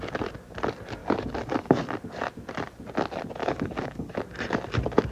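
A knife and a large-blade screwdriver gouging and scraping beaded polystyrene foam board, a quick irregular run of short scratchy crunches as the beads are torn out.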